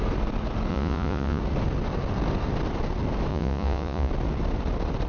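Motorcycle riding at freeway speed: steady wind rush on the microphone mixed with engine and road noise.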